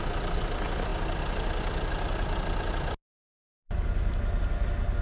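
A motor vehicle engine idling steadily with a low rumble. The sound cuts out completely for under a second past the middle, then carries on.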